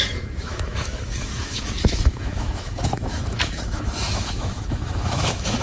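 Dirt and concrete rubble scraping and shifting as pieces of old, badly corroded cast iron drain pipe are pulled out of a trench by hand, with a couple of sharp knocks about two seconds in and a lighter click a little later.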